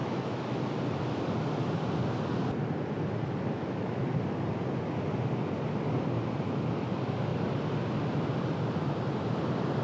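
Steady wash of breaking ocean surf, an even noise with no distinct events. The higher hiss drops away abruptly about three seconds in.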